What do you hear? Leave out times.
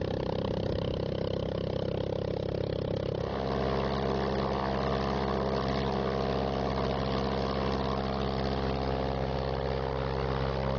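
Walter Minor inverted inline air-cooled aircraft engines running steadily with their propellers turning.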